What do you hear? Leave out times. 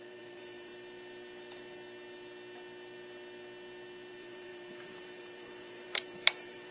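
Steady electrical hum, a low buzz with a clear fixed pitch that holds unchanged throughout.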